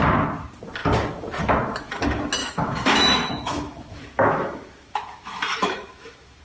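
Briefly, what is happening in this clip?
Irregular knocks and clatter of crockery and a metal teapot on a tray being carried and set down on a wooden table.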